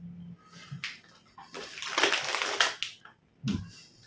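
Crinkly plastic packet of pork scratchings rustling for about a second as a piece is taken out, followed by a short click near the end.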